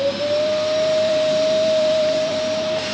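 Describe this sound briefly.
Vacuum cleaner switched on.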